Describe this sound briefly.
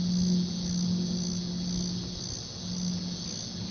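Evening chorus of crickets: a steady, evenly pulsing high trill.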